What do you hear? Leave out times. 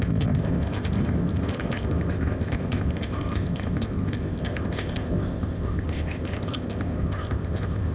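Steady low rumble of wind buffeting the microphone outdoors, with many small quick clicks scattered over it.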